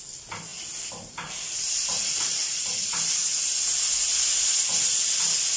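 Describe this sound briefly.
Oiled hawawshi (bread stuffed with minced meat) sizzling in a nonstick frying pan, with a metal spatula knocking and scraping against the pan about a dozen times.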